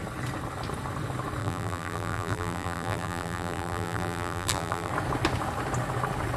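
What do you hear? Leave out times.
Raw turkey pieces being set one by one into an enamel pot.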